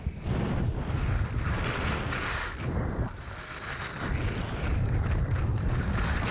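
Wind buffeting the microphone of a skier speeding down a groomed piste, a steady low rumble, with the hiss of the skis on packed snow swelling during turns, about one and a half seconds in and again near the end.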